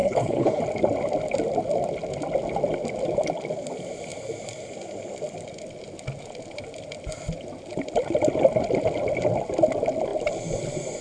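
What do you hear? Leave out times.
Scuba diver breathing underwater through a regulator.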